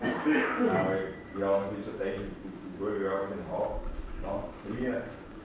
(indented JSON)
{
  "title": "ulrichsberg, autohaus krendel - atmo »schaufensterstück«, peter ablinger: »landschaftsoper ulrichsberg«, V. akt",
  "date": "2009-06-13 15:30:00",
  "latitude": "48.68",
  "longitude": "13.91",
  "altitude": "626",
  "timezone": "Europe/Berlin"
}